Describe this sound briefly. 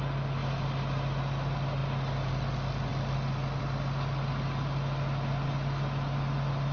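Tractor engine running steadily under load, driving a rice thresher that separates the grain and blows out the straw: one even, unchanging machine drone.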